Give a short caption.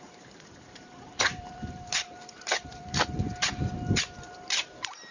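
A shovel scraping and striking a concrete floor while turning a pile of sand and cement by hand.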